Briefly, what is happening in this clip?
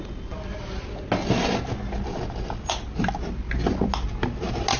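Miniature dollhouse kitchen furniture being handled: sharp clicks and light knocks as tiny cabinet doors are opened and shut and the pieces are set down and shifted on a wooden tabletop, with a few longer stretches of rubbing and scraping.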